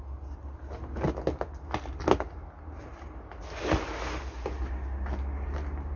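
Scattered footsteps and light knocks on an old floor, over a steady low rumble, with a short scraping rush about three and a half seconds in.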